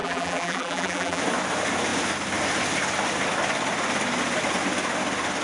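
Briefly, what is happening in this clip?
FARMI 380 HFC tractor-PTO disc wood chipper chipping birch trunks fed in by a crane grapple on its steel conveyor infeed, with the tractor engine running under load. Continuous loud mechanical din whose low end swells and eases as the trunks go through.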